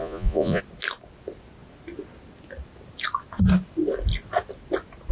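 Close-miked eating: a person biting and chewing food, with irregular short clicks and smacks from the mouth, the loudest about three and a half seconds in.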